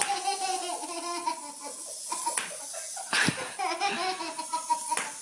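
High-pitched laughter: a long peal falling in pitch, then a second stretch about three seconds in.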